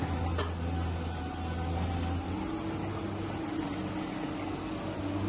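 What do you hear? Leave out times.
Tata Hitachi crawler excavator's diesel engine running steadily under hydraulic load while the bucket digs into soil and broken rock.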